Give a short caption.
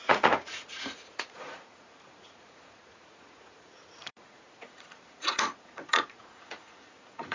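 Homemade reed switch motor running.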